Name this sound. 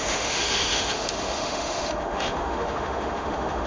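ambient noise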